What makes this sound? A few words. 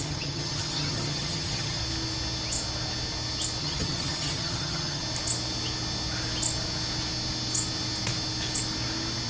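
golf club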